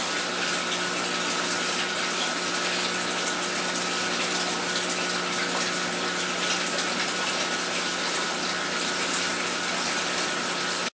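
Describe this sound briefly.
Aquarium water pump and filter running: a steady rush of moving water over a constant hum.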